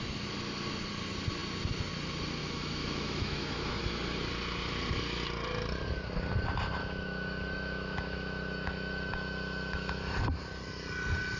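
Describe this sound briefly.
Small gasoline pressure washer engine running steadily.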